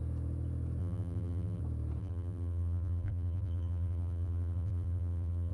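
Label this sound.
vehicle engine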